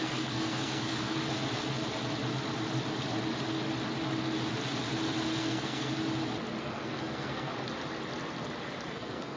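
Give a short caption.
Chicken deep-frying in oil in a large cast-iron cauldron: a steady sizzle over the hum of the burner.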